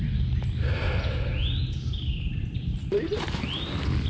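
Outdoor ambience: a steady low rumble on the microphone, with a few high whistled bird calls that rise and fall, about one and a half seconds in and again near the end.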